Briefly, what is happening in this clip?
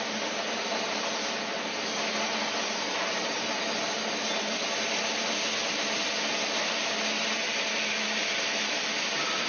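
Gas torch burning steadily with a constant hiss, with a few steady low hums underneath.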